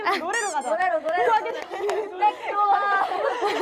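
Young women talking in Korean, several voices at once in lively chatter.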